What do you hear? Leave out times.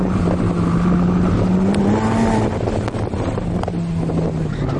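Honda S2000's four-cylinder engine under hard driving on a race track, heard from the open-top cockpit.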